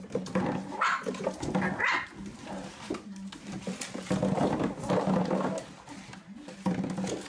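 Puppies barking and yipping in play, with two sharp yips about a second and one and a half seconds in, while they push and mouth an empty plastic juice bottle across a wooden floor, the bottle knocking and scraping.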